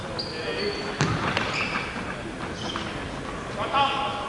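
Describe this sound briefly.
Futsal ball being kicked and bouncing on a wooden sports-hall floor in a series of sharp knocks, with short high squeaks and players' voices ringing in the large hall.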